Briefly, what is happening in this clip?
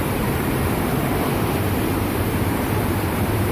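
Artificial sheet-wave surf machine: a thin sheet of water pumped at speed up the padded riding surface, rushing loudly and steadily, with a low steady hum under it.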